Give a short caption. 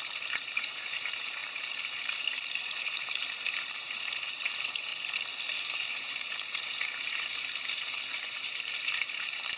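Flour-dusted sardines shallow-frying in oil in a frying pan, a steady sizzle.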